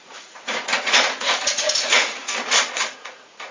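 Quick, irregular clicking and scraping of a screwdriver working against an inkjet printer's plastic case, starting about a second in and stopping shortly before the end.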